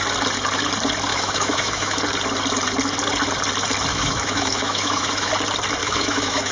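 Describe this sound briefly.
Steady, continuous noise of running water, an even rushing trickle with no breaks.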